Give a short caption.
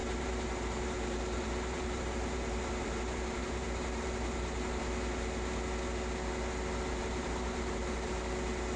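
Heavy diesel engine running steadily with a low rumble and steady tones above it, as a crane lifts a streetcar body.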